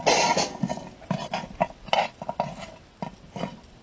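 Metal tongs clinking and scraping as charcoal briquettes are set on a Dutch oven's metal lid: a brief scrape near the start, then scattered light clicks and taps.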